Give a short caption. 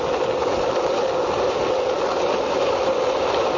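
Skateboard wheels rolling steadily on rough asphalt, a continuous even roar.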